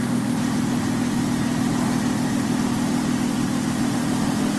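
Off-road SUV engine idling steadily, an even low hum that does not change.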